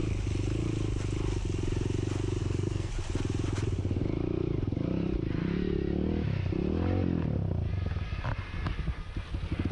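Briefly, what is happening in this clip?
Dirt bike engine running under way, its revs rising and falling with the throttle.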